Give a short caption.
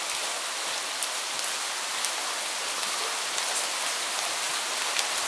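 Steady rain falling in a forest, with scattered single drops clicking close by.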